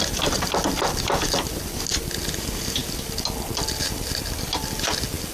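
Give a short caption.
Irregular light metallic clicks and taps of a combination wrench working the stud nut on an Atlas lathe's change-gear train, with hand handling of the gears, while the gear mesh is set with a paper shim for backlash.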